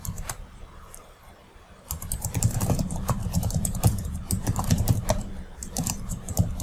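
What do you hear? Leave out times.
Computer keyboard typing: a few scattered keystrokes.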